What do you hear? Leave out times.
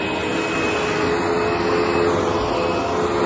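Panasonic MC-V5005 bagged upright vacuum running steadily as it is pushed over a hard tile floor: a steady motor whine over a rush of air, with its wooden brushroll spinning against the tiles.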